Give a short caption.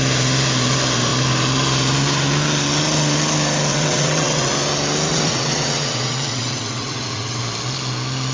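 Diesel pulling tractor running at full throttle while hauling a weight-transfer sled.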